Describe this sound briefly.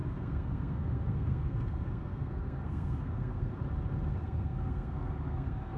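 Steady road and engine noise inside a car cruising at highway speed: a low tyre-and-engine rumble with a faint steady whine that creeps slowly up in pitch.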